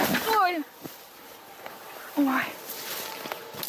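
Someone running hard through forest undergrowth, brush swishing against her, which stops abruptly about a second in with a short falling cry: the runner has fallen and hurt her knee. A pained "oy" follows.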